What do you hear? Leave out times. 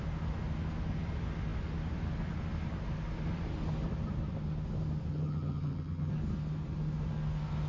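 Motorboat under way at speed: outboard engine drone mixed with wind buffeting the microphone and water rushing past the hull.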